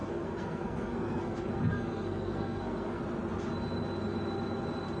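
Steady hum inside an economy-premium passenger train coach standing at a station platform just after arrival, with one soft thump about two seconds in.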